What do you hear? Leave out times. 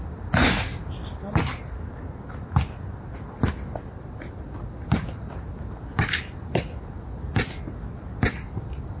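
Basketball being dribbled on an outdoor hard court.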